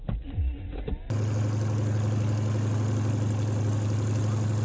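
A few short knocks and rattles from inside a car leaving the road. About a second in, these give way to the steady, even drone of a single-engine propeller plane's piston engine as it flies low over a runway.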